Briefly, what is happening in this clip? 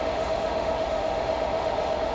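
Class 67 diesel-electric locomotive running as it creeps along the platform, its engine giving a steady loud whine over a low rumble.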